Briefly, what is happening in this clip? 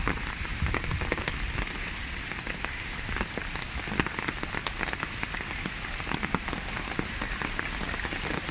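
Steady rain falling on wet paving and plants, mixed with fast-running runoff water in stone-lined channels.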